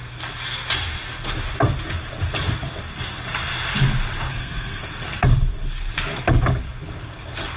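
Ice hockey play close to the goal: skates scraping the ice and sticks and puck knocking, with three sharp knocks, the loudest two about five and a half and six and a half seconds in. A steady low hum of the rink runs underneath.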